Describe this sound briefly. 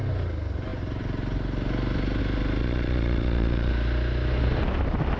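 Motorcycle engine running on the move.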